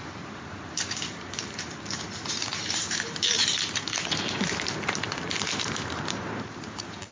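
Foil wrapper of a Pokémon trading-card booster pack crinkling and crackling as it is handled and torn open by hand. It starts about half a second in, is densest near the middle, and pauses briefly just before the end.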